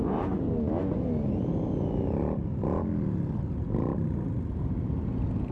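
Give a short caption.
Motorcycle engines, the rider's Triumph Daytona 675 among a group of bikes, revving up and down at low speed over a steady low rumble, heard through a helmet camera. A few short knocks come through.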